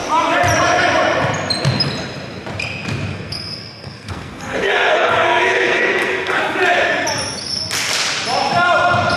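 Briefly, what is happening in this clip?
A basketball game in a gym: the ball bouncing on the floor, short high sneaker squeaks and players calling out.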